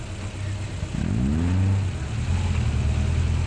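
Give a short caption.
Caterham race car engine idling with a steady low note.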